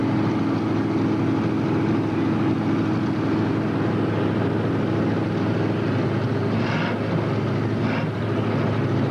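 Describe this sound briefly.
Steady drone of a field of racing stock cars running around the track, the engines' pitch holding level with no single car standing out.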